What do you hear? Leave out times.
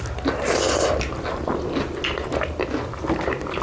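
Close-up eating sounds of people eating pork curry and rice by hand.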